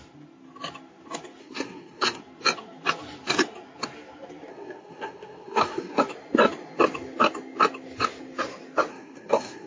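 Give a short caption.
Tailor's scissors cutting through several layers of cotton fabric: a run of crisp snips.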